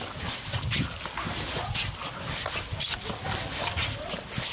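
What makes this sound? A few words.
footsteps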